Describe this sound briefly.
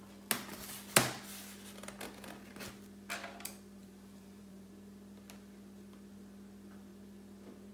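Scissors slitting packing tape on a large cardboard box, with several short scratchy cuts and knocks against the cardboard.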